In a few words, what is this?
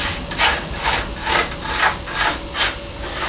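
brush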